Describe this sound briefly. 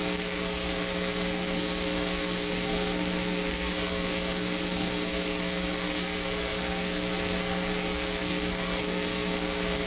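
Steady electrical mains hum: a buzz of several fixed tones stacked together, holding unchanged with no other sound over it.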